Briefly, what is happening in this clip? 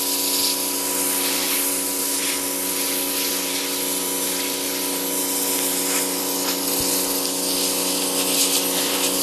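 Pressure washer jet spraying onto a yellowtail snapper, blasting the scales off the fish. A steady, loud hiss of spray runs over the pressure washer's constant hum.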